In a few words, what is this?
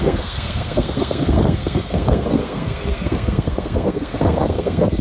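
jet airliner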